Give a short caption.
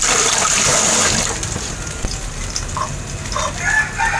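Water running into a plastic colander at a sink in two bursts, the first short and loudest.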